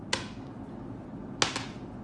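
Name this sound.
silicone mould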